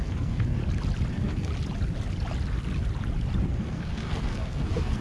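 Wind buffeting the microphone over the rush and splash of water along a sailboat's hull as it moves through choppy sea; a steady, heavy rumble with small splashy crackles.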